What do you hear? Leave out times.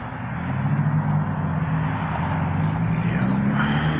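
A road vehicle's engine approaching, its tone rising slowly in pitch and growing louder as it speeds up.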